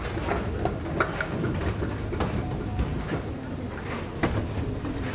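Candlepin bowling balls rolling down wooden lanes with a steady rumble, and candlepins clattering as they are struck, with several sharp clacks spread over the few seconds.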